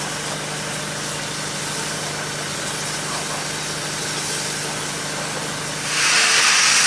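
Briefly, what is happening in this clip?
Steam locomotive standing in steam with a quiet steady hiss and a low hum.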